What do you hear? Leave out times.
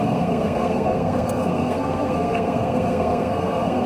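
Steady roar of a small forge fire under a forced air blast, the coals burning hard; a few faint crackles from the fire.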